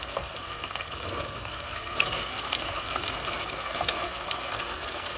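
Pieces of boiled mutton dropping into hot oil with browned onions and ginger-garlic paste, sizzling and crackling steadily as they begin to fry. Scattered ticks, and one sharp click about four seconds in.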